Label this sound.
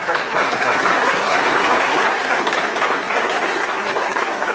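applause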